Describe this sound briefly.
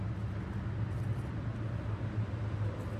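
Steady low hum over an even background rumble, like a running machine or road traffic.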